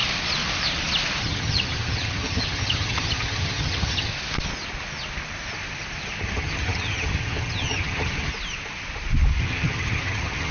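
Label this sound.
chicken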